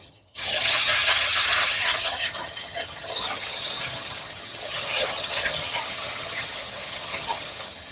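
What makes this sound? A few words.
frying pan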